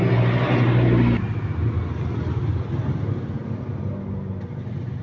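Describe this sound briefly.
A motor engine running.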